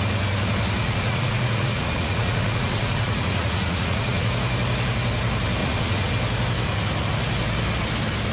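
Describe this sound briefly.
Supercharged nitromethane-burning Top Fuel dragster V8 idling steadily during a pit warm-up, with a steady high whine over the engine note.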